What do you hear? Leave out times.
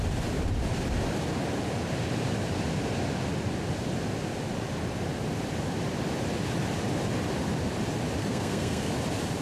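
Rough sea, waves surging and breaking, with wind blowing across the microphone.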